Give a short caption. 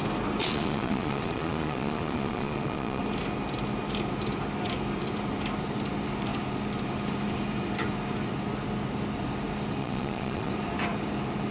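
Roadside traffic with a steady low engine hum.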